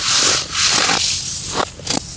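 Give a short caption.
Compressed, dyed baking soda blocks crumbled and crushed between the fingers: soft, irregular crunches and powdery crumbling.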